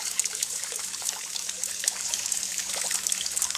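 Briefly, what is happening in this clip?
Spring water steadily trickling and splashing from a fountain into a stone pool: an even hiss full of tiny drips.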